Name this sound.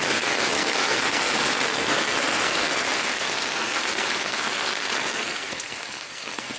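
rain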